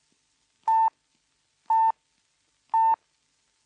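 Three sharp pips of the Post Office telephone time signal, evenly spaced about a second apart, each a short steady beep. It is the warning given every three minutes on trunk and toll calls that going on will bring an extra charge.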